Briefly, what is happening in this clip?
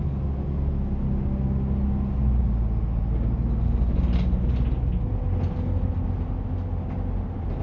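A bus's engine running under way, heard from inside the passenger cabin.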